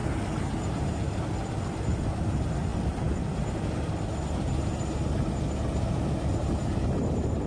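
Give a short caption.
HIRA combine harvester running while cutting wheat, a loud steady mechanical drone.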